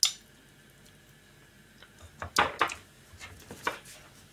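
Metal ladle clinking against a metal soup pot and a porcelain bowl as soup is served, and the bowl set down on a steel counter: one sharp clink just after the start, then a quick run of knocks and clinks about two and a half seconds in, and a few lighter ones after.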